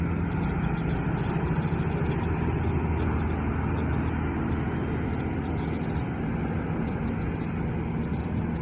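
Diesel engine of a heavy tanker road-train truck running as it drives past, a steady low engine drone.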